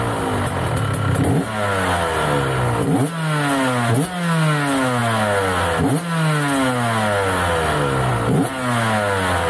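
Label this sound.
dirt bike engine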